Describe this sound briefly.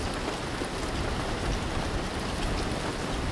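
Steady rain falling, an even dense hiss, with low rumbles swelling up now and then.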